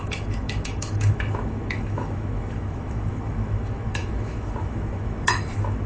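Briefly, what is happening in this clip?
Wooden spatula stirring fried boondi (gram-flour pearls) in sugar syrup in a nonstick pot: irregular soft clicks and taps as the spatula knocks the pot and the sticky pearls shift.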